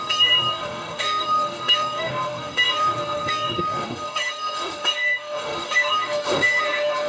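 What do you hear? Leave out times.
Steam locomotive pulling out: a steady high hiss and ringing.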